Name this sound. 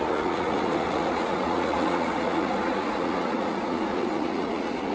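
race cars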